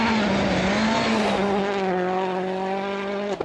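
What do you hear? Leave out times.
Rally cars driven flat out, their engines revving hard. The engine note climbs and drops repeatedly with gear changes, and in places holds steady at high revs.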